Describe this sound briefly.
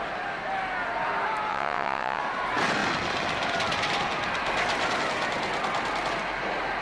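Dense layered sound-collage texture of many overlapping wavering pitched sounds.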